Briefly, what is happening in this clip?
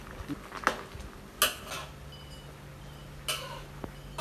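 Metal ladle stirring a coconut-milk curry in a large aluminium wok, knocking and scraping against the pan in a few irregular clicks over a faint steady low hum.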